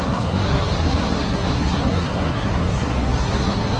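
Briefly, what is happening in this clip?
City street ambience: a steady low rumble of passing traffic with a general background din.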